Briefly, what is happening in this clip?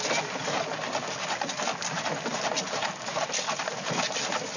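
Horse-drawn Amish buggy rolling along, its wheels and body giving a steady, rapid, irregular clatter and rattle.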